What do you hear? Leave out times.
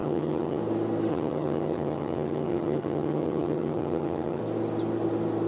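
A motor running steadily, a constant hum with one held tone and no changes.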